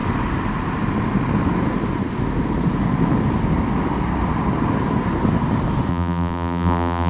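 Wind buffeting the microphone of a bike-mounted camera, with tyre and road noise on a wet road while cycling. Near the end a louder rush builds as a large vehicle draws up close alongside.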